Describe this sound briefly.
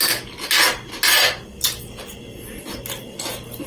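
Metal fork and spoon clinking and scraping on a ceramic dinner plate while eating.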